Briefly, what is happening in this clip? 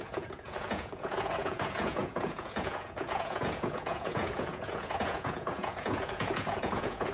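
Vintage Power Flash Thunderbird pachinko machine being played: a dense, continuous clatter of steel balls clicking off the pins and rattling down through the playfield as they are fired one after another with the shooting lever.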